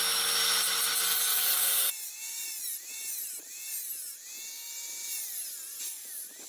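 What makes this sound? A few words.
angle grinder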